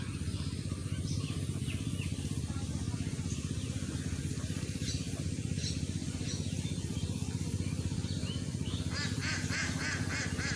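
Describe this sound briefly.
Birds calling over a steady low background noise.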